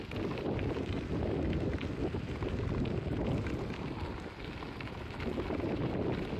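B'Twin Triban 100 road bike's tyres rolling over a gravel path: a steady crunching rattle of grit under the wheels, full of small clicks.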